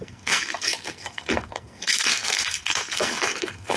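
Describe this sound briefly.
Dyed, reformed gym chalk blocks being crushed and crumbled by hand: a continual run of irregular dry crunches and snaps, with crumbling grit in between.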